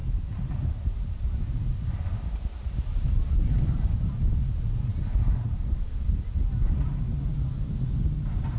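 Wind rumbling on the microphone, with faint distant voices from the boats over the water.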